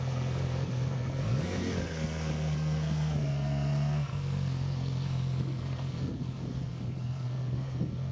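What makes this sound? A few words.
motorcycle engine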